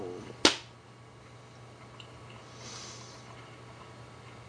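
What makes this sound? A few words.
man's voice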